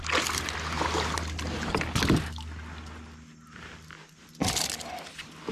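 A hooked small largemouth bass splashing at the surface as it is reeled to a kayak and lifted out of the water, over a steady low hum that stops about three and a half seconds in. A few sharp knocks follow.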